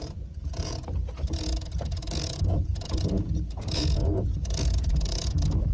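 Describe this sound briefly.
Wind buffeting the microphone aboard a small boat, over a faint steady hum. Over this come repeated short mechanical rasping strokes from a big-game fishing reel being worked while a fish is being fought.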